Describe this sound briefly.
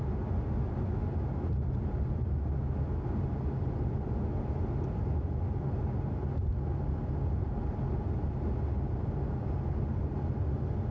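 Steady low drone of road and engine noise heard inside a car cruising at speed on a dual carriageway.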